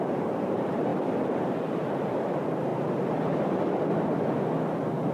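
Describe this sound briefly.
Sea surf washing in a steady, unbroken rush.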